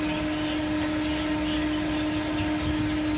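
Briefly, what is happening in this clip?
A steady mechanical hum at one constant pitch over a low rumble, with faint scattered ticks.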